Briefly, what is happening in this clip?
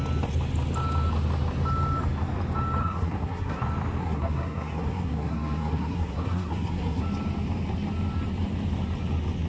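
Heavy diesel earthmoving machinery running with a reversing alarm beeping steadily.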